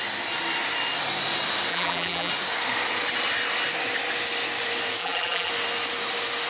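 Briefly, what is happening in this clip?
Handheld electric polisher running steadily with a diamond polishing pad against a granite countertop edge, a steady motor whine over rushing noise.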